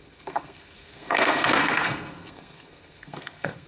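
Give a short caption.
Cosmetic bottles and plastic tubes clattering and knocking on a wooden dressing table as a baby monkey handles and moves among them.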